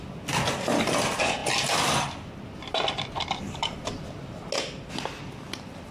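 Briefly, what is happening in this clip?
Hands working a black plastic cover and wiring onto an electric scooter's metal housing.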